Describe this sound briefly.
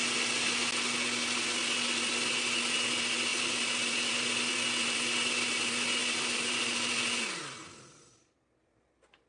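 Countertop blender blending a milk-and-mango smoothie, its motor running at a steady pitch.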